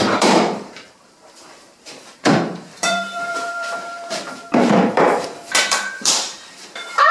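Sharp knocks and bangs of hard objects at irregular intervals, about eight in all, with a steady tone held for about a second and a half in the middle.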